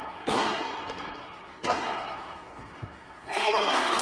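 Padel ball being struck during a rally: three sharp hits, at the start, about half a second in and just before two seconds, each ringing out in the large hall. Near the end, spectators' voices rise into cheering.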